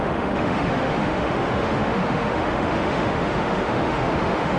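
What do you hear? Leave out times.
Loud, steady rushing noise of a river in flood.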